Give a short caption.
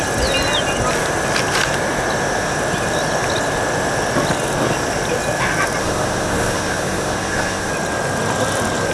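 Steady outdoor background noise with a thin, steady high whine and a few faint bird chirps here and there.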